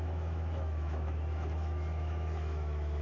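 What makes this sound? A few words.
skid-steer loader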